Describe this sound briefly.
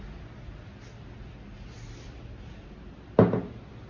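Aerosol cooking spray hissing in two short bursts onto the plates of an electric waffle maker to grease them.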